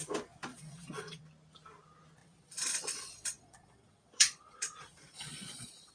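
Handling noise at a desk: a few scattered clicks and small clatters with rustling, the sharpest click about two-thirds of the way through.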